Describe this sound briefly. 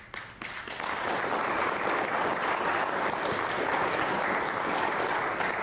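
Audience applauding.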